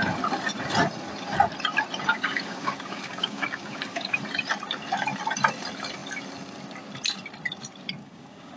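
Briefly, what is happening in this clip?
Hyundai 210 excavator's bucket digging into a heap of flat quarry stone.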